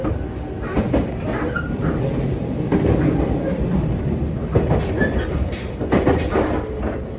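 Running noise heard inside a JR Kyushu 813 series electric train car: a steady low rumble with sharp clacks of the wheels over rail joints, several times.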